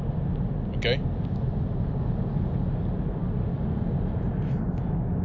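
A steady low rumbling noise, with one spoken 'okay' about a second in.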